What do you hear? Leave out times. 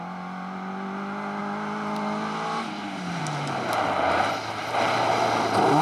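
Fiat Cinquecento rally car's engine at high revs on a gravel stage, its note rising and dropping again and again with gear changes and lifts, growing louder as the car comes close and passes. Loose gravel hisses and sprays from the tyres as it slides.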